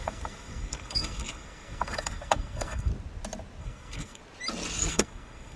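Clicks, knocks and rattles of a plastic course-certification stamp on a coiled cord being handled and put back into its wooden box. There is a longer scrape and rattle near the end, and a low wind rumble on the microphone throughout.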